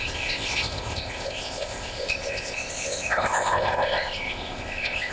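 A wild turkey gobbling once, about three seconds in, with other birds chirping in the background.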